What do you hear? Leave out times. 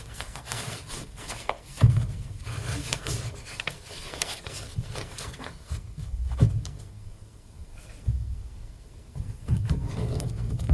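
Paper rustling and crinkling in irregular bursts as fingers handle sheets in a wooden frame, with soft low thumps of handling noise throughout.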